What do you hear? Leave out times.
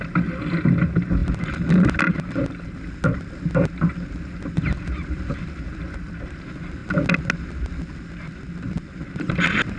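Water rushing along the hull of a Farr 280 sportsboat under sail, with a steady hiss of wind and spray.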